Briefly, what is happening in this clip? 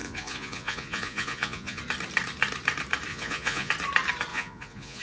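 Small metal spatula stirring and scraping thick paint in a plastic cup.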